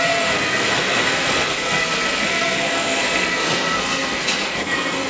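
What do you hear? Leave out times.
Industrial machine running steadily under test after being wired up: a loud, even mechanical noise with several faint, steady whining tones on top.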